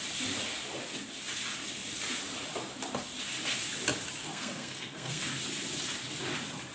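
A metal spoon stirring coconut milk in a stainless steel pot, giving a few light clinks against the pot, over a steady hiss of the liquid heating on the stove toward the boil.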